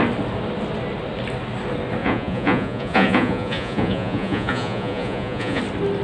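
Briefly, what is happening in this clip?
Hand eating from a plate of rice and curry, with clicks and clinks of the plate and steel bowls.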